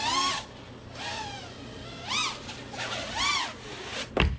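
Small FPV quadcopter's motors whining, the pitch swooping up and down with each burst of throttle. About four seconds in there is a sharp impact as the quad comes down, and the whine stops.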